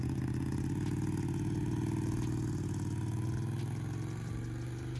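Ducati Panigale 1199's L-twin engine running at a steady, loud note as the motorcycle is ridden along.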